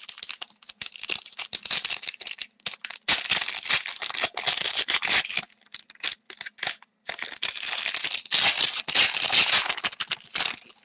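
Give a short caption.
A trading-card pack wrapper being torn open and crinkled by hand, in two long spells of dense crackling.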